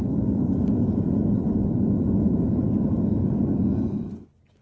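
Propane burner of a small crucible furnace running steadily, a loud low rushing noise, as it melts a crucible of scrap copper. The noise cuts off suddenly about four seconds in.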